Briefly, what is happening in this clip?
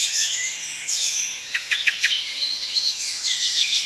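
Songbird chorus: several small birds singing over each other in quick trills, chirps and repeated notes, with no break.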